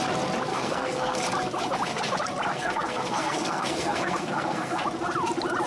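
Guinea pigs eating grass: quick, faint chewing and rustling of the leaves, with a faint steady hum underneath.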